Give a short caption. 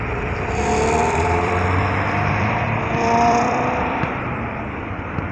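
Street traffic.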